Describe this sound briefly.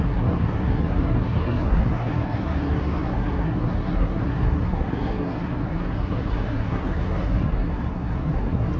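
Wind buffeting the microphone while riding a bike, with road traffic around.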